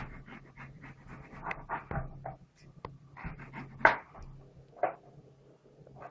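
A kitchen knife slicing a red spring onion on a white plastic cutting board: a run of short crisp cuts and taps of the blade against the board, the loudest about three and a half seconds in, over a low steady hum.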